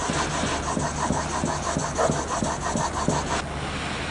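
Narex chisel in a honing guide being stroked quickly back and forth on the 3,000-grit side of a combination whetstone: faint, rhythmic scraping of steel on stone, about four strokes a second, that stops about three and a half seconds in.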